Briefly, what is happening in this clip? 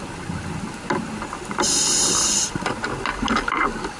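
Scuba diver breathing through a regulator underwater.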